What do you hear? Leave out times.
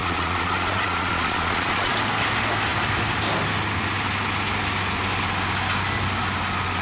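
Heavy diesel earthmoving machinery at work. The engine runs loudly under varying load, and its note drops and picks up again several times.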